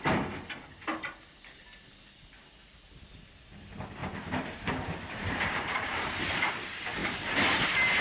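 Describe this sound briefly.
Railway dump wagons clanking with several sharp metal knocks.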